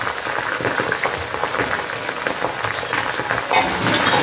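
Fresh henna leaves frying in hot coconut oil in an iron kadai: a steady sizzle with irregular sharp crackles and pops, one louder pop near the end, as the water in the freshly added leaves boils off in the oil.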